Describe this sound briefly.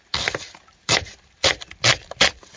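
Kitchen knife slicing and dicing a red onion on a wooden cutting board.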